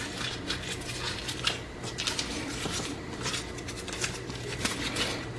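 Foil wrapper of a beef bouillon cube crinkling in small, irregular crackles as it is picked open with one hand, over a faint steady hum.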